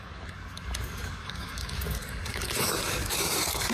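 Paper food bags rustling and crackling twice near the end as rubbish is pushed through the swing flap of a litter bin, over a low steady rumble.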